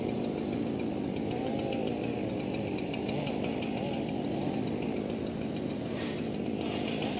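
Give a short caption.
Two-stroke chainsaw cutting through a tulip poplar trunk.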